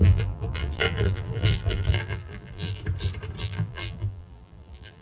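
Irregular light metal clicks and rattles of a hand tool tightening small 10 mm bolts on a compressor's mounting bracket, stopping about four seconds in.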